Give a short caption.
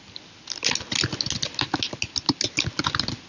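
Typing on a computer keyboard.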